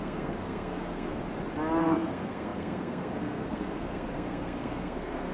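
A dairy cow gives one short moo about one and a half seconds in, over a steady background hiss.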